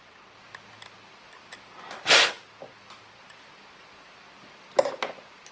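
Metal pick prying at the housing tabs of a car radio's rotary encoder: a few small ticks, a short loud rasp about two seconds in, and a sharp click about four and a half seconds in followed by smaller clicks.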